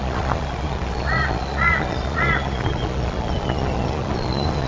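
A bird calling three short times, about half a second apart, over a quiet forest background.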